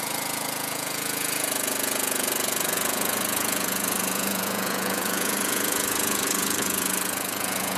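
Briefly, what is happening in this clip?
Riding lawn tractor's 13 hp flathead engine being started.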